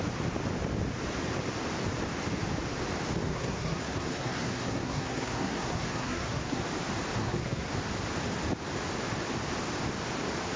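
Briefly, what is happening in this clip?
Steady rushing of whitewater: the Rideau River in heavy flow pouring over the rocks of Hog's Back Falls below the dam.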